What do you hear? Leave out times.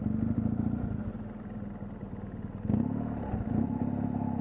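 BMW HP2 Enduro's boxer-twin engine running while riding a dirt trail, the note easing off and picking up again several times with the throttle.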